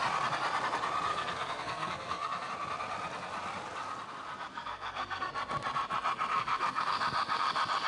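00 gauge model trains running on the layout: a steady rattle of wheels clicking rapidly over the rail joints, with the hum of the locomotive motors. It fades a little, then grows louder in the second half as a locomotive passes close by.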